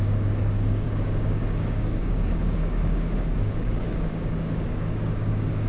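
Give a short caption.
Scania DC9 230 hp five-cylinder diesel of a Scania K230IB coach running on the move, with a steady low engine drone.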